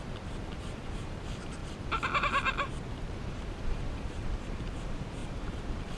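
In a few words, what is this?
goat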